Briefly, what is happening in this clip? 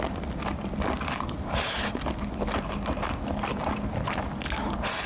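Close-miked slurping and chewing of Buldak spicy stir-fried instant noodles.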